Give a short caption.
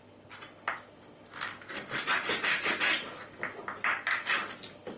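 Kitchen handling noise from moving raw pork ribs.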